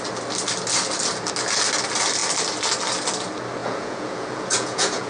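Rustling and a quick run of light clicks and rattles as a motherboard I/O back plate is handled and fitted into the rear of a steel PC case. The clicks come thickest in the middle and again briefly near the end.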